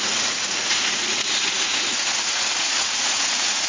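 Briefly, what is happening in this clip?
Meat sizzling on a hot grill pan.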